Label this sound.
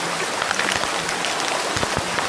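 rain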